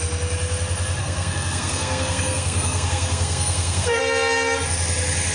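Indian Railways diesel locomotive passing close, its engine a heavy low rumble that pulses several times a second, with one short blast of its multi-note horn about four seconds in.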